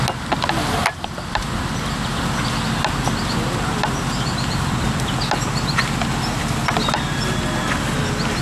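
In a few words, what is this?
clicks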